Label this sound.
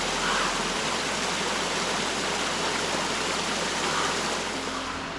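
rushing noise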